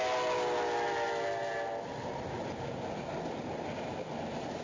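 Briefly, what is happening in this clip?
CSX freight train passing close by.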